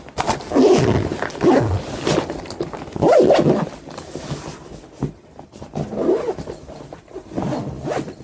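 Zipper on a Wilson tennis bag being pulled in several short strokes, loudest in the first few seconds, then quieter handling of the bag.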